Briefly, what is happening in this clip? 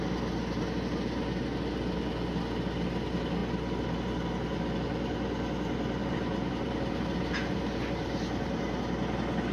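An engine running steadily at idle, with a handful of sharp metal clanks as the Ferris wheel's steel sweeps are handled.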